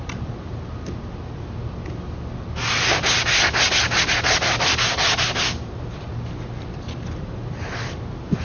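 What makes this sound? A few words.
sanding block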